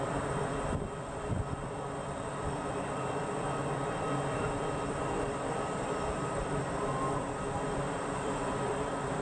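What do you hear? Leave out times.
Aircraft engines running: a steady, loud drone with a few held tones.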